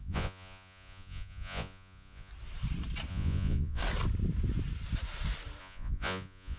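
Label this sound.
impacts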